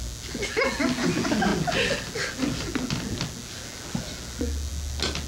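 Wordless human vocal sounds, short grunts, murmurs and chuckle-like noises, with small clicks, then a single sharp click about five seconds in.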